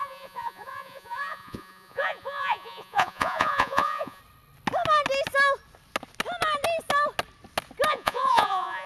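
A rapid string of short, high-pitched, excited vocal calls, rising and falling yips or whoops, with a few sharp clicks among them in the middle.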